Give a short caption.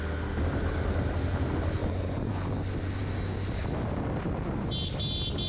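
Suzuki GSX-R motorcycle being ridden, its engine giving a steady low drone under road and wind noise.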